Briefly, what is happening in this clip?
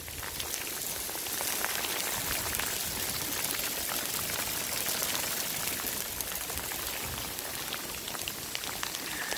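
Small hailstones falling hard, a dense patter of tiny ticks on parked cars and the pavement.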